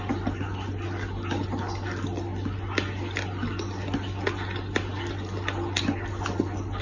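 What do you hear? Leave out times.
A person chewing a soft white-bread sandwich with lettuce and cheese, with many small wet mouth clicks, over a steady low hum.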